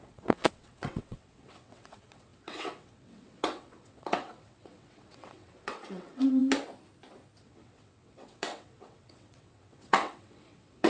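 Scattered light clinks and knocks of kitchen utensils and a metal loaf tin being handled on a counter, about a dozen separate taps with pauses between them.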